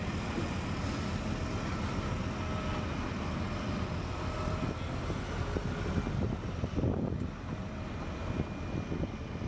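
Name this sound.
truck engine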